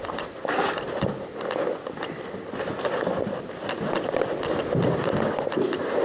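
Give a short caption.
A door or panel being pushed and worked by gloved hands.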